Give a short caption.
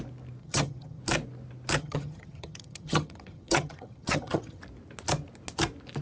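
Hands kneading slime. First, blue slime full of foam beads gives a dense crunchy crackle.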